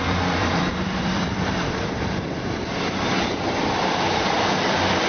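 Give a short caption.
Class 158 diesel multiple unit pulling out and passing close by, its diesel engine giving a steady hum with rail and wheel noise.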